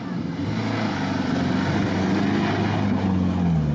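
Off-road SUV's engine revving under load on a rutted course, its pitch rising and falling, with a wash of engine and driving noise that swells through the middle.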